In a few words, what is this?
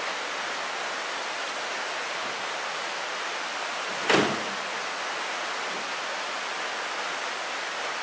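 microwave beeper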